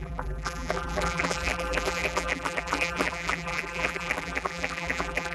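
Audience applauding, the claps starting about a second in and quickly building to steady clapping.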